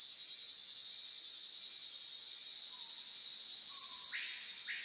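Insect chorus: a dense, steady, high-pitched buzzing drone. Near the end, a few shorter, lower-pitched calls join in.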